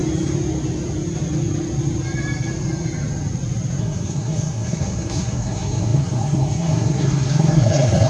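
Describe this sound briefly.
Motor vehicles passing.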